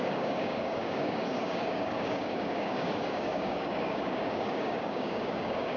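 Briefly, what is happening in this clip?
Freight train of autorack cars rolling across a steel truss bridge: a steady, loud rumble and rattle of wheels on rail.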